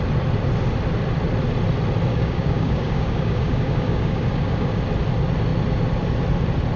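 Vehicle engine idling steadily, a low even hum with no change in pitch.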